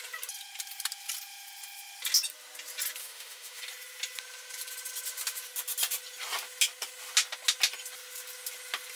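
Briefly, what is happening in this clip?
Wooden parts of a homemade drill press stand being fitted and worked by hand: many short clicks and knocks with some wood rubbing, over a steady hum that changes pitch at the shot changes.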